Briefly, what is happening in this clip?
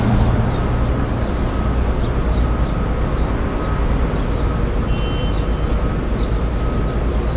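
City street ambience.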